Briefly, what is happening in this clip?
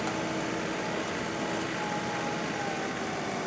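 John Deere compact tractor's diesel engine running steadily.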